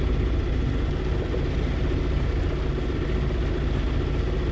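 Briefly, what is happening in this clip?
A C&C 30 sailboat's inboard engine running steadily under way, a constant low drone with an even hum.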